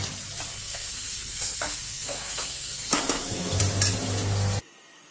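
Sliced onions sizzling in hot oil and butter in a nonstick kadhai, frying until lightly browned, while a spatula stirs and scrapes them against the pan. The sound drops out for about half a second near the end.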